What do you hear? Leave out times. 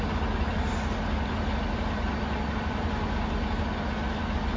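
Heavy truck engines running with a low rumble under a steady wash of noise.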